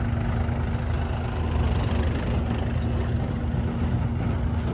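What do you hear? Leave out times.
Mahindra farm tractors' diesel engines running as the tractors drive past pulling trolleys.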